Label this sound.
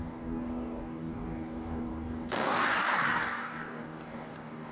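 pistol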